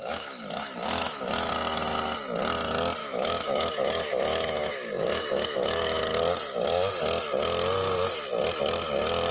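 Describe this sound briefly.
Petrol chainsaw's two-stroke engine running.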